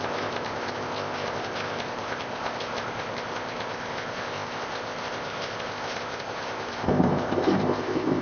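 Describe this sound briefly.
Steady rain falling.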